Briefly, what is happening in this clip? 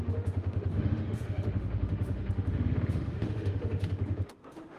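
A utility vehicle's engine running steadily.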